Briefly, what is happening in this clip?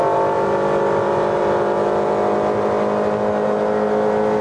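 Honda HR-V's 1.5-litre i-VTEC four-cylinder engine at full throttle through a CVT, heard from inside the cabin.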